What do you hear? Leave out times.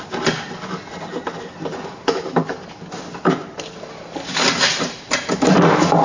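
Metal end cover of a lathe being worked loose and lifted off the change-gear train.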